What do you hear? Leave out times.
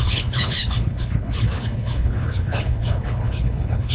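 Zebra finches calling.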